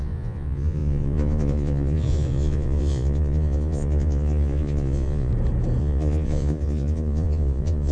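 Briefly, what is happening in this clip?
Boat engine running with a steady low drone.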